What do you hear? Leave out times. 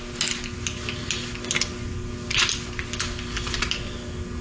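Ratcheting torque wrench clicking irregularly as the oil pump bolts on a 12-valve Cummins are torqued down to 25.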